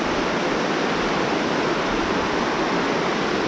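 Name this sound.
river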